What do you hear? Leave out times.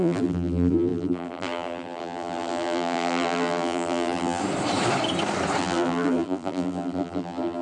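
Citroën DS3 rally car driven flat out on a gravel stage: the engine revs hard, its pitch climbing and dropping with each gear change, while the tyres throw up gravel.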